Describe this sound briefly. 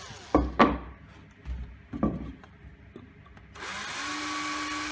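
Cordless drill boring a hole through an MDF disc.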